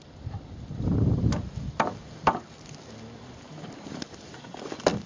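Dry brush and old fence wood rustling and snapping as they are pulled out by hand: a scraping rustle about a second in, then several sharp cracks.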